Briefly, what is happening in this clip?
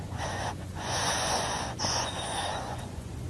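Pug breathing noisily through its short nose: several faint, noisy breaths in a row, with a short pause before the last one.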